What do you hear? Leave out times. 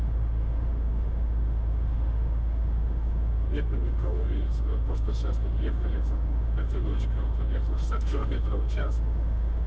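Steady low drone of a MAN truck cab at highway cruising speed, engine and road noise heard from inside.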